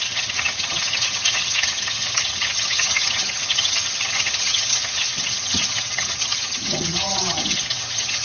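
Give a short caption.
Eggplant slices frying in hot oil: a steady sizzle with many small crackling pops as the oil spatters off the moist eggplant.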